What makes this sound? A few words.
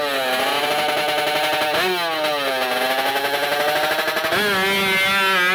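motorcycle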